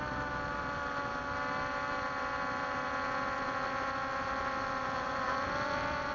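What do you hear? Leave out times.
Walkera Scout X4 quadcopter's motors and propellers buzzing steadily, heard close up from its onboard camera.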